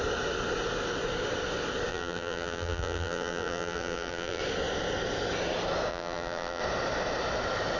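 Handheld hair dryer running steadily and loudly, a rush of blown air with a steady fan whine, used as a heat source to soften vinyl wrap film.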